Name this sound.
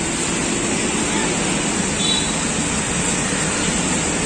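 traffic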